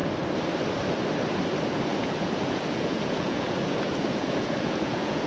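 Shallow mountain river rushing over a rocky bed, a steady rush of water close by.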